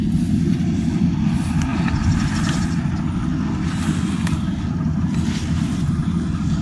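Wind buffeting the microphone: a steady, gusty low rumble, with faint rustling and small clicks from handling a fish trap in grass.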